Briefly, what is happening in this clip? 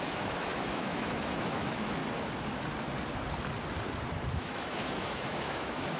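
Small sea waves breaking and washing over shoreline rocks: a steady surf hiss with faint brief splashes.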